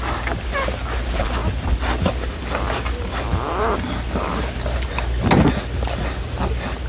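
Newborn puppies making faint, short high squeaks and whimpers. A single sharp knock about five and a half seconds in is the loudest sound.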